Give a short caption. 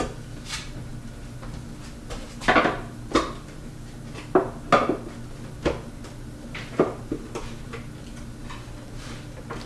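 Irregular metallic clicks and clinks of hand tools and screws as the screws holding the lower cowl of an outboard motor are worked loose, over a faint steady low hum.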